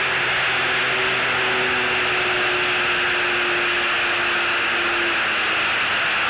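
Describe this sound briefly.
Steady hiss with the faint hum of a vehicle passing on the road below.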